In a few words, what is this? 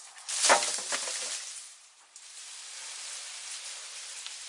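wooden poles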